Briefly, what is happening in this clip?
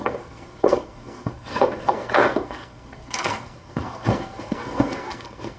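Cardboard box being opened and handled.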